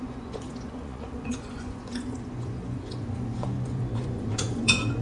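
Close-up eating sounds: small wet mouth clicks and sips while eating a spoonful of fish soup with rice. About four and a half seconds in, a metal spoon clinks once on the ceramic plate. A steady low hum runs underneath.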